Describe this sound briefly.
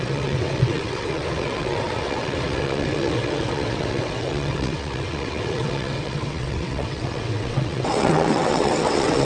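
Diesel train running at speed, heard from the cab: steady running noise with wheels clicking over rail joints.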